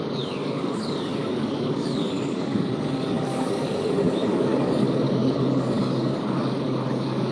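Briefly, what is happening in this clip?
Outdoor ambience.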